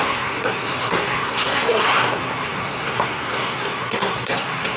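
Metal spatula stirring chunks of goat head meat in a pressure cooker, with scattered scrapes and clinks against the pot; the loudest are two sharp clinks about four seconds in. A faint steady sizzle of frying runs underneath.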